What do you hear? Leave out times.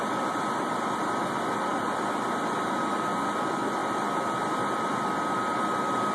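Helicopter cabin noise in flight: the engine and rotor give a steady, unchanging din, with a constant high whine running through it.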